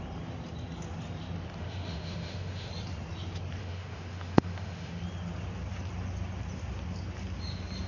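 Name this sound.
bird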